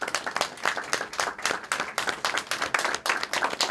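A small group of people applauding, a dense, steady patter of hand claps.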